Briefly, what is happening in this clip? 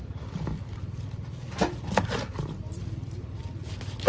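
Scattered clicks and knocks of objects being handled.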